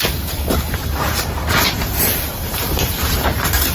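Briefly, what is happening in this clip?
Paper backing liner of a self-adhesive Velcro loop strip being peeled off and handled, rustling and crackling.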